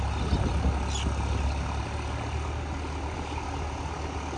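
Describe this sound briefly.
Swaraj 744 FE tractor's diesel engine running steadily with a strong low rumble.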